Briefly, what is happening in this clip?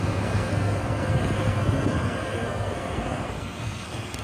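Heavy diesel engine of road-building machinery running steadily under load.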